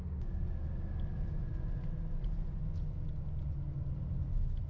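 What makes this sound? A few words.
vehicle engine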